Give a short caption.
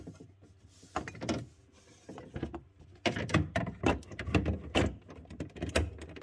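Irregular plastic knocks and clatter as the replacement refrigerator water filter cartridge is handled and brought up to the filter housing, over a low steady hum.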